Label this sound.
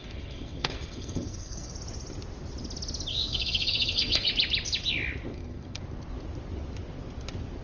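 bird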